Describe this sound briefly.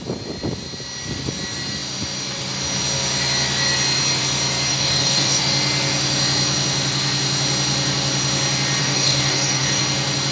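CNC vertical machining centre running a small drill into an aluminium block: a steady hum with high whines from the spindle and machine.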